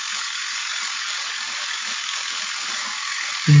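Child's battery-powered electric toothbrush running in his mouth during brushing, a steady high buzzing rattle; its battery is running low.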